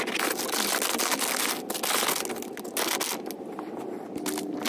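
Plastic-wrapped gift items crinkling and rustling as they are packed into a cardboard shoebox, with quick clicks and taps of the items against the box. The handling goes quieter near the end.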